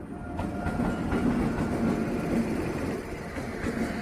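Indian Railways WAP-7 electric locomotive and its passenger coaches passing close by, with a loud, steady rumble of wheels on the rails and irregular clacks. A faint steady whine sits over the rumble.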